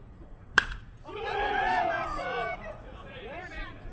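A single sharp ping of a metal baseball bat striking the ball, ringing briefly, followed by several people shouting over one another for about a second and a half.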